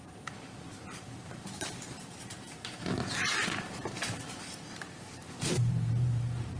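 Pages of a large hardcover picture book being handled and turned: light taps, then a paper rustle and swish about three seconds in, and a sharper knock near the end, after which a low steady hum starts.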